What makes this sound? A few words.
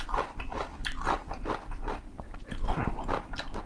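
chewing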